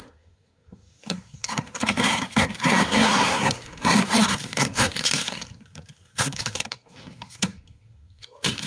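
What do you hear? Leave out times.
Metal curry spoon scraping thick frost from inside a freezer: runs of crisp crunching and cracking as the frost breaks away in chunks.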